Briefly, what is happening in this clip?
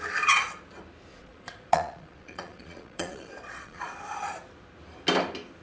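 A steel spoon scrapes cooked masala out of a metal pan and knocks against a stainless-steel mixer-grinder jar. It makes irregular scraping and clattering.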